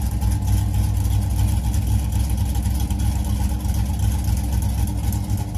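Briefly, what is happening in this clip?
LSX V8 engine of a 1954 Chevy pickup idling steadily through its exhaust.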